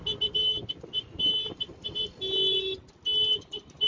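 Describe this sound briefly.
A high-pitched vehicle horn beeped in rapid runs of short toots, several long stretches of it, over the steady running of an auto rickshaw's engine in street traffic.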